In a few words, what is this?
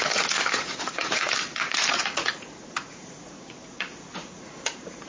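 drink pouch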